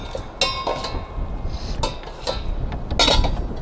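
Stainless steel camping pots and lids clinking as they are nested back together: a few light metal knocks, one ringing briefly, with the loudest knock near the end.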